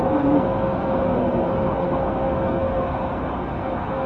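VAL rubber-tyred automated metro train running through a tunnel, heard from inside the car: a steady rumble with a steady high whine over it.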